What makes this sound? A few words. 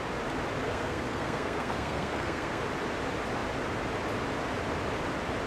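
background noise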